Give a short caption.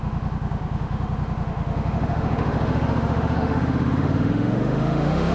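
Honda Rebel 1100 DCT's parallel-twin engine running through a Coffman's Shorty slip-on exhaust, heard from the rider's seat. It pulses steadily at low revs.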